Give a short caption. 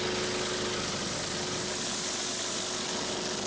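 High-pressure water hissing from a 14-inch spinning surface cleaner as it is pushed over concrete, over the steady hum of the pressure washer.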